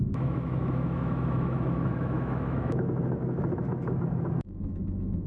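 Timbco tracked feller buncher driving on its steel tracks, its diesel engine running with a steady low drone and higher whining tones over it. Near the end it cuts abruptly to a quieter, steadier engine hum.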